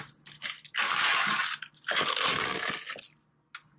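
Dry, oven-baked eggshells crackling and crunching as they are pressed down by hand in a plastic blender cup. There are two longer crunches, about a second in and about two seconds in, among scattered small cracks.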